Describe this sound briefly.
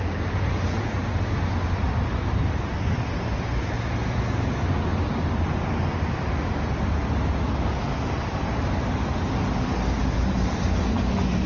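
City road traffic: cars and other vehicles running past on a multi-lane street, a steady rumble.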